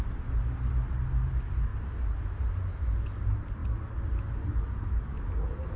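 Steady low rumble of city traffic, with faint light ticks from a spinning reel being wound in.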